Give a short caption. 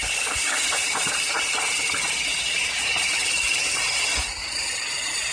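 Steady high-pitched insect drone, with scattered faint clicks.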